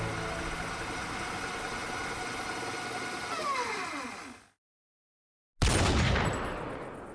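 Film score tones sliding down in pitch and cutting off abruptly. After about a second of silence comes a single loud pistol gunshot that rings and slowly dies away.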